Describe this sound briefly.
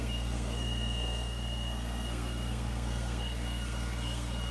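An engine running steadily.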